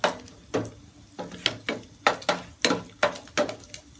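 Wooden spatula scraping and knocking against a stainless steel frying pan while stir-frying, about three strokes a second.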